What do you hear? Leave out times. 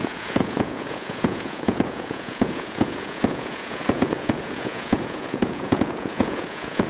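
Aerial fireworks going off in a continuous rapid barrage of bangs and crackles as shells burst overhead.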